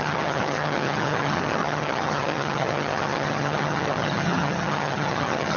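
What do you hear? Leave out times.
Heavy rain falling steadily.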